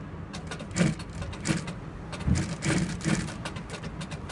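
Hanhai single-needle cylinder-bed lockstitch sewing machine with unison feed stitching in short runs, starting and stopping about a second apart as the work is guided, over a steady motor hum.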